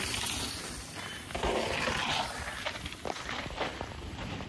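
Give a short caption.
Downhill mountain bike going past on a dirt trail: tyres scrabbling and sliding over dirt and roots.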